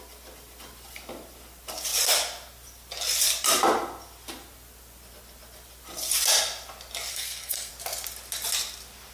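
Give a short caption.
Intermittent workbench handling sounds: short scrapes and rubs of wood, with light clicks and knocks as boards and hand tools, among them a steel tape measure, are moved and set down.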